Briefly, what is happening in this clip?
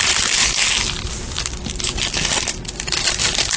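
Foil trading-card pack wrappers being crinkled and torn open by hand close to the microphone, in irregular bursts.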